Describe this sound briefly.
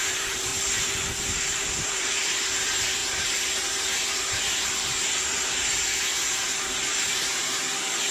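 Vacuum cleaner running steadily with a constant high whine as its hose nozzle is drawn over a dog's coat.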